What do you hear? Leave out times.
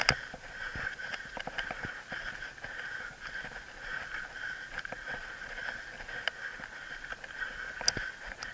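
Mountain bike riding over a rough dirt singletrack, heard from a camera mounted on the bike or rider.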